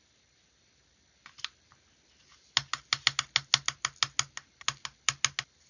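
A small plastic rhinestone case tapped and shaken to tip tiny flat-back rhinestones out onto a marble palette: a couple of clicks about one and a half seconds in, then a rapid run of sharp plastic clicks, about seven a second, for some three seconds.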